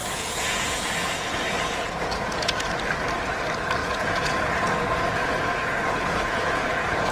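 Road bike rolling along tarmac: steady tyre and wind noise picked up by a handlebar-mounted action camera, with a faint steady whine.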